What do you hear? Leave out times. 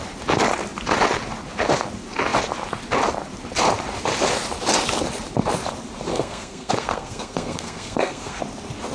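Footsteps crunching in fresh, deep snow at a steady walking pace.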